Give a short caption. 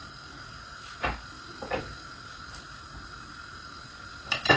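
Kitchen utensil knocks and clatter: a wooden rolling pin on a granite countertop and a pan on the stove top as flatbread dough is rolled and laid into the pan.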